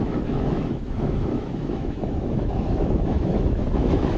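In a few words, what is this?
wind and snowboard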